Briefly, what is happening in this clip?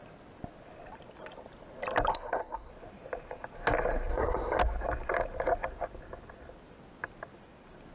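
Underwater clicks, knocks and scraping from a speared fish and the steel speargun shaft being handled by gloved hands.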